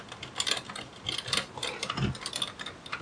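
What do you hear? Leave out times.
Precision Phillips screwdriver turning small screws into a laptop cooling fan's mounting, a run of faint, irregular little clicks and ticks from the bit and screws.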